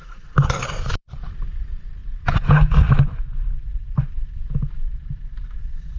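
Low steady rumble of a small fishing boat at sea, with a few louder swishing, splashing bursts and light knocks as a nylon gill net is paid out over the gunwale into the water.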